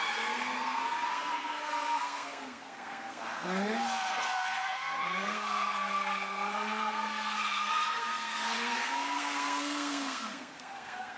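Jaguar F-Type's supercharged 3.0-litre V6 held at high revs through a drift, with tyres squealing and sliding on the tarmac. The revs hold steady, dip about two and a half seconds in, then climb and hold again for several seconds before falling away near the end.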